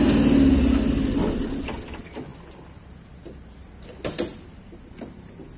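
A low mechanical rumble that dies away over the first two seconds, leaving a steady high insect buzz and two sharp clicks about four seconds in.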